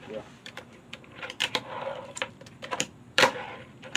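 Tech Deck fingerboard clacking on a wooden tabletop: a scattered series of sharp clicks as the little board's deck and wheels strike the table during tricks, the loudest about three and a half seconds in.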